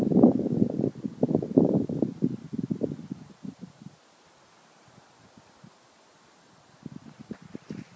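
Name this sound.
wind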